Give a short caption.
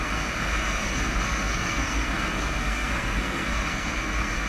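Motorcycle ridden downhill, heard from the rider's helmet.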